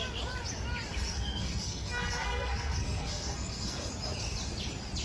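Many small birds chirping and twittering in the park trees over a steady low background rumble. About two seconds in there is a brief call with a stack of tones.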